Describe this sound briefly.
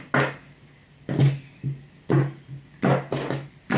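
A tarot deck being hand-shuffled.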